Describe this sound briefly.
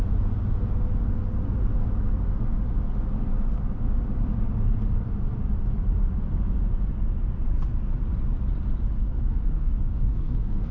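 Steady low rumble of a road vehicle driving, engine and tyre noise blended.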